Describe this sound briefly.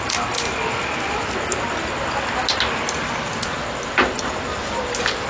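Wood kindling burning on charcoal in a grill, crackling with about ten irregular sharp pops over a faint steady hiss.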